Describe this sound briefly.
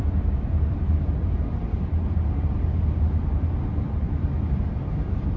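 Road noise of a moving car heard from inside the cabin: a steady low rumble.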